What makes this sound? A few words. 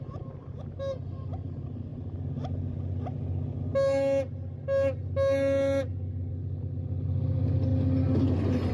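train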